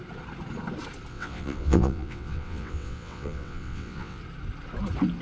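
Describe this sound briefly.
Steady low rumble of a fishing boat at sea.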